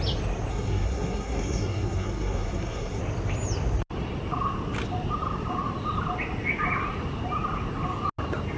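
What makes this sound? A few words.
birds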